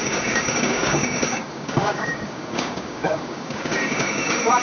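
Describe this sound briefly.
Overhead hoist lifting and shifting a heavy steel shaft slung in a chain.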